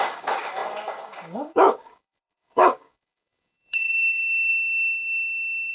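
A dog barks twice, about a second apart, as the live room sound fades out. Then a single bright, bell-like ding rings out and slowly dies away.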